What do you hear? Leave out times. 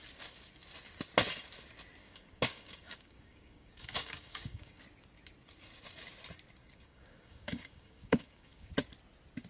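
Firewood being chopped: about nine sharp, irregularly spaced blows.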